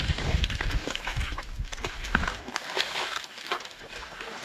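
Light water splashing and lapping with small scattered ticks, over a low wind rumble on the microphone that drops away about two and a half seconds in.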